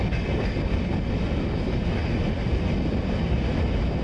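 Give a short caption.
Passenger express train running on its rails: steady wheel and track noise with a clickety-clack of wheels over rail joints.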